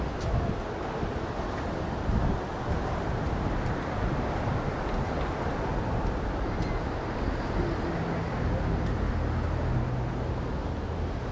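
Steady road traffic noise from passing cars, with a vehicle engine's low hum standing out for a few seconds near the end.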